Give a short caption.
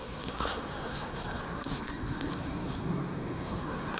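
Steady background hum in a quiet room, broken by a few sharp knocks and clicks.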